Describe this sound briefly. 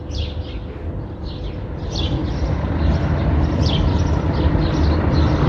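Small birds chirping repeatedly.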